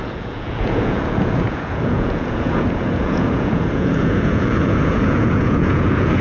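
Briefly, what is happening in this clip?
Ocean surf breaking against shoreline rocks and washing across a concrete walkway, with spray and wind buffeting the microphone.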